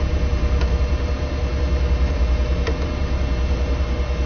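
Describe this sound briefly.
Steady low rumble of a ship's machinery with a constant hum, heard inside the vessel. A few light clicks come on top from handling a USB flash drive at a computer tower.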